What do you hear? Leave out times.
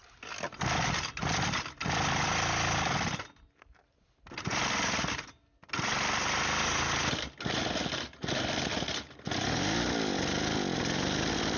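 Small two-stroke string-trimmer engine bolted to a scooter, firing in short sputtering bursts and cutting out several times.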